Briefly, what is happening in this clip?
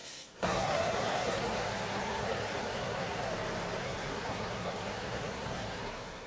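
A few light knocks and clinks at a table.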